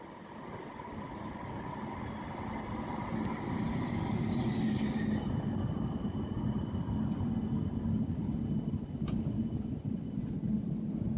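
West Midlands Metro CAF Urbos 3 tram approaching on street track and drawing past close by: a rumble that grows louder, with a hiss building about three and a half to four and a half seconds in, then a steady high-pitched whine.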